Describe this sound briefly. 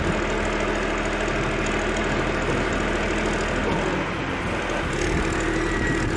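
John Deere 710D backhoe's diesel engine running under hydraulic load as the boom, dipper stick and bucket are cycled, its note changing a few times as functions are worked. Occasional short knocks are heard over it.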